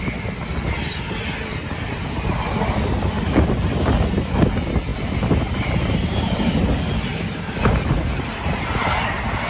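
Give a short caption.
Freight train approaching and passing through the station at speed.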